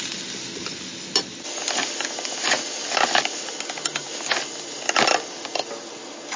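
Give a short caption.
Chopped garlic and onion frying in hot ghee in a stainless steel pan.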